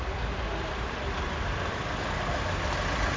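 Street traffic noise: a steady low engine rumble from passing vehicles, with faint voices in the background.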